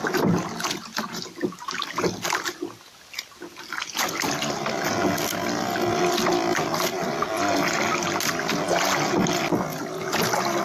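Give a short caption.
Water lapping against a small wooden outrigger boat at sea, with frequent knocks and clicks from the hull and from hand-line fishing gear being worked.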